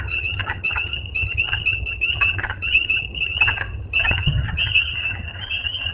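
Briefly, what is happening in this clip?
Chorus of frogs calling from a small pond in early spring, many short gargling croaks overlapping.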